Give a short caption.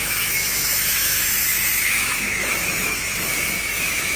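High-pressure washer spraying water onto a car's bodywork: a steady hissing spray with a wavering high edge over a low, even pump hum.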